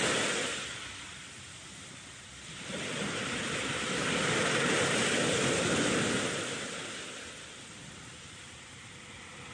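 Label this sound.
ocean waves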